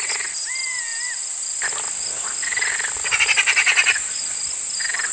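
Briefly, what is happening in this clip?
Outdoor chorus of calling animals.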